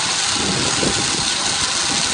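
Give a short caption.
Steady rushing wind and rumble on the microphone during a sky-cycle ride along a high steel cable.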